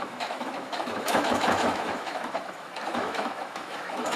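Domestic electric sewing machine running steadily, stitching a straight-stitch seam.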